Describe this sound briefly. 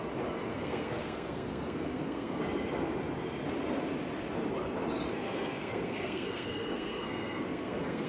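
New York City subway train of the R142 series running along the platform.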